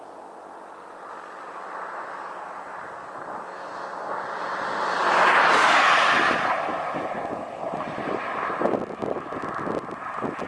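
A vehicle passing at highway speed: its engine and tyre noise swell to a loud peak about halfway through, then trail off.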